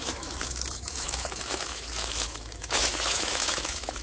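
Rustling and crackling of leaves and twigs close to the microphone, a run of irregular crackles with a louder burst about three seconds in, over a low steady rumble.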